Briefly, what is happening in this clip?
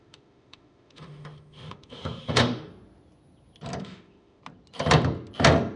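Cordless impact wrench on its lowest setting, hammering a nut onto a mounting bolt of an auxiliary fuel tank without over-tightening it. It fires in four short bursts.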